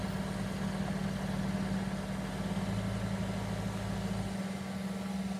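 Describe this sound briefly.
Old flatbed semi truck's diesel engine running at low speed as the truck rolls slowly across a gravel yard.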